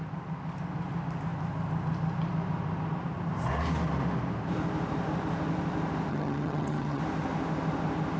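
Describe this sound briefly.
Ford SVT Lightning pickup's supercharged 5.4-litre V8 running steadily as the truck reverses.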